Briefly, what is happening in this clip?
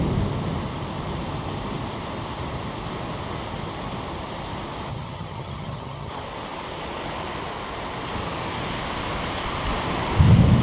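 Heavy thunderstorm.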